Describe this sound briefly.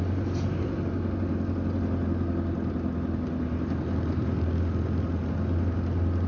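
Vehicle engine running steadily while driving, heard from inside the cab as a continuous low drone.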